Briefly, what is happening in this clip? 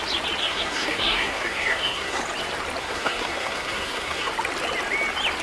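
A steady rush like running water.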